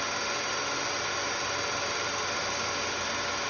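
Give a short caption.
16mm film projector running: a steady whir and hum with several fixed tones over a hiss, unchanging throughout.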